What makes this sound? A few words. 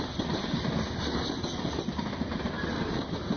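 freight train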